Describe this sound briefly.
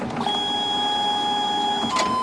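Photo printer printing a photo.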